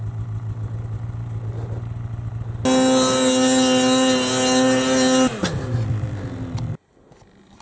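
Polaris PRO RMK two-stroke snowmobile engine idling with a steady pulse, then revved hard about three seconds in and held high for a couple of seconds as the stuck sled is rocked to dig it out of deep snow. The revs then fall away with a dropping pitch, and the sound cuts off suddenly about seven seconds in.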